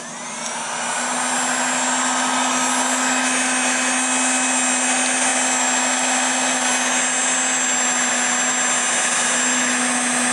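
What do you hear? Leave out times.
Electric heat gun running, its fan blowing steadily with a faint motor whine, shrinking heat-shrink tubing over an extension-cord splice.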